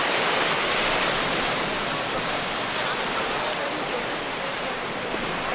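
Sea waves breaking and washing up on the beach: a steady rush of surf.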